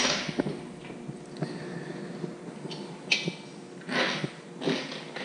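Hand-assembly of a steel motorcycle carrier: a sharp metallic click at the start, a couple of light clicks about three seconds in, then two brief rustling handling noises as bolts and washers are fitted to the frame.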